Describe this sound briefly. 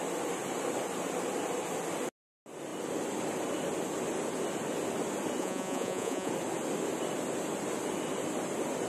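Waterfall pouring into a rock pool: a steady, loud roar of falling water, broken by two brief silent cuts.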